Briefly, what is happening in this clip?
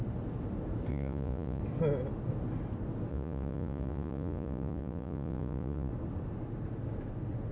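Steady road noise inside a moving car's cabin: tyres and engine at highway speed, an even rumble.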